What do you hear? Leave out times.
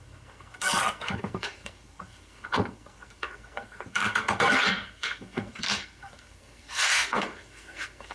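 Rebar being fastened against the wall of a plastic bucket with zip ties: a series of short scraping and rasping handling noises.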